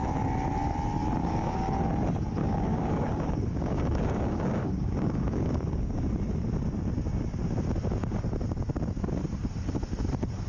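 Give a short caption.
Wind rushing over the onboard microphone of a moving Aprilia Tuono motorcycle, steady throughout, with the bike's engine running underneath.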